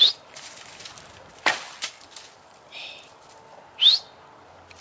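A recurve bow shot at a rabbit in brush: one sharp snap about one and a half seconds in, with a few small ticks after it. Short rising bird chirps sound just after the start and again near the end.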